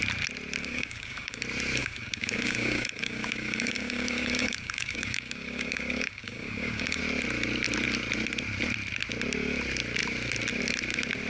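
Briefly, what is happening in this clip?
Off-road motorcycle engine revving hard and falling back as the rider works the throttle, with short cuts in power a few times, amid clattering and knocking from the rough, muddy ground.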